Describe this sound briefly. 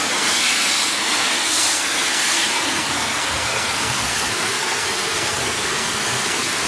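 High-pressure water jet from an electric car-wash pump's spray wand, hissing steadily as it blasts wet concrete, with the pump's electric motor running underneath.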